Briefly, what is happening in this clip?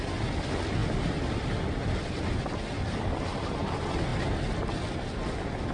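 Hurricane wind blowing hard across the microphone: a loud, unbroken rush of wind buffeting, heaviest in the low end.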